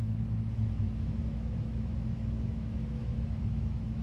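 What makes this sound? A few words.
rumble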